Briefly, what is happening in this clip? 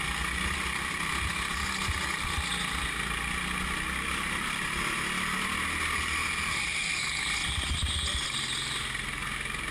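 Rental go-kart engine running hard through a lap, its pitch falling and rising again as the kart slows into corners and accelerates out.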